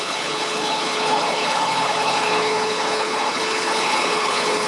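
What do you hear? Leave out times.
Ploeger AR-4BX self-propelled potato harvester running, its engine and drives giving a low drone under a steady whine.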